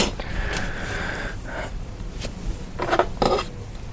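Handling noises from a plastic model car body shell being worked by hand over a cloth towel: a burst of rustling at the start, a short scraping stretch, then two brief rustles about three seconds in.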